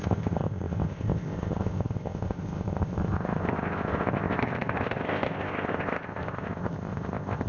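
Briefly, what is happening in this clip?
Suzuki Raider J 115 Fi motorcycle's single-cylinder four-stroke engine pulling away, its slow firing pulses giving way to a steady run as the bike picks up speed.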